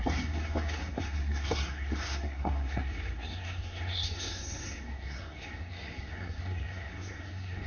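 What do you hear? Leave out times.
Birds calling in the background.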